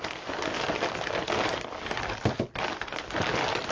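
Plastic packaging crinkling and rustling as a bag is handled and opened, a dense crackle of small clicks with a couple of sharper cracks a little past halfway.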